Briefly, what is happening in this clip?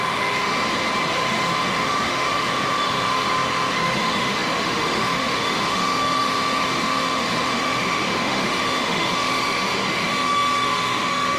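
B-52H Stratofortress's Pratt & Whitney TF33 turbofan engines running with a loud, steady high whine over a broad rushing noise.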